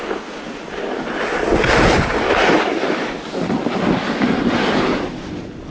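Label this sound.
snowboard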